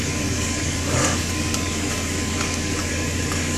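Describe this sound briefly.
Steady low hum of a running kitchen appliance, with a few faint clicks and scrapes of a spoon against a stainless-steel mixing bowl as cookie dough is scooped out.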